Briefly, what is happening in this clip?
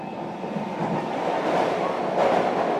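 Interior running sound of a JR Kyushu 305 series electric train, heard in its motor car: a steady wheel-and-track rumble broken by short rail-joint clicks.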